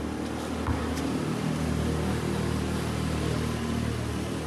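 A basketball bounces once on the concrete court about a second in, over a steady low engine hum.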